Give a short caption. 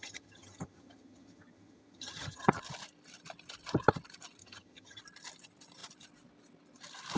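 Clear plastic food-prep gloves crinkling and rustling as hands work the food, in a few short spells, with scattered light taps and clicks. A faint steady hum runs underneath.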